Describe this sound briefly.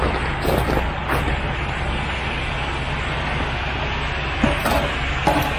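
Concrete mixer truck's diesel engine running steadily, with short knocks and scrapes from hand tools on concrete. Later on, concrete is sliding down the truck's chute onto the mesh-reinforced pad form with a steady rushing sound.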